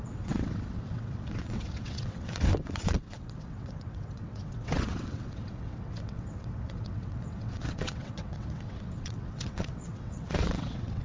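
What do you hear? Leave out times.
Tits (great tits among them) landing at a pile of sunflower seeds on snow close to the microphone, pecking and taking off.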